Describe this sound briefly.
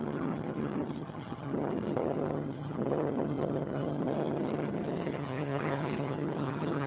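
Extra 330XS aerobatic plane's piston engine and propeller running through a display, the sound swelling and fading as it manoeuvres.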